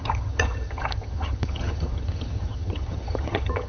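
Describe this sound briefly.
Close-miked chewing and wet mouth sounds of someone eating soft abalone rice porridge, with many short sticky clicks coming irregularly.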